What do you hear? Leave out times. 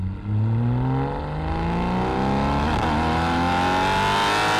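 Porsche 718 GT4's 4.0-litre flat-six running through a Kline Innovation Inconel full exhaust.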